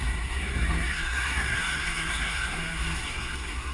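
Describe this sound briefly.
Truck driving along a dirt track, heard from a camera mounted outside on its door, with heavy wind rumble on the microphone.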